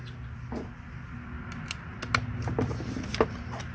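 Scattered small metal clicks and clinks as a 7mm deep socket is fitted onto a cordless drill's extension, over a faint low hum.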